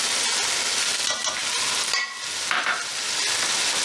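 Chicken and onion masala sizzling in a pot over high heat as whisked yogurt is poured in and stirred with a wooden spatula. A few sharp knocks against the pot break the steady sizzle, which dips for a moment about halfway.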